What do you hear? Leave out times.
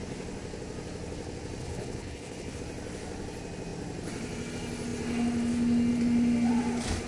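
A small engine runs steadily at a constant pitch.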